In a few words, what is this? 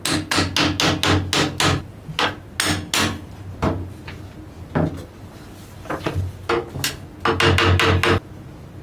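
hammer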